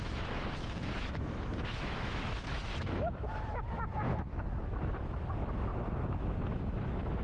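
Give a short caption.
Heavy wind buffeting on the microphone of a motorcycle ridden at speed: a loud, steady rush.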